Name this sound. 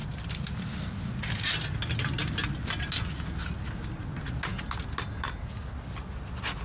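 fire pit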